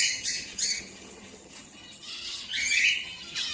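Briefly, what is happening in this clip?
Cockatiels calling.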